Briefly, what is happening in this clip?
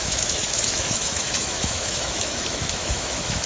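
Steady hurricane rain falling on trees, ground and a porch roof.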